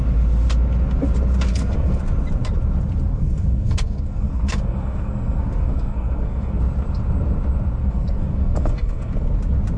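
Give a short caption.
Truck engine running steadily while the truck drives along, with a low rumble and road noise heard from inside the cab.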